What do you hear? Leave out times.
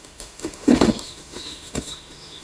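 Scattered dry clicks and knocks of bark slabs being handled and pressed onto a shelter roof, with small birds chirping.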